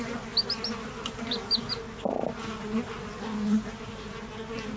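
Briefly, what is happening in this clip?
Newly hatched chicks peeping in short, high, scattered chirps, singly and in little runs, over a steady buzzing hum.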